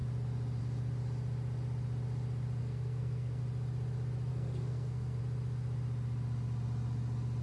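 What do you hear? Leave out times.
Ford 6.0L Powerstroke turbo-diesel V8 idling steadily at the tailpipe, still cold after a start in temperatures in the teens (°F).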